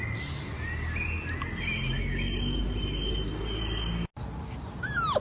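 Siberian husky puppy giving short, high yelping cries near the end, about four in quick succession, each falling sharply in pitch. Before that only faint background.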